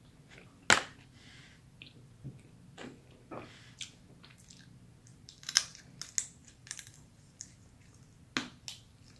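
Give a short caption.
Crab-leg shells cracked and snapped apart by hand: scattered sharp cracks and clicks.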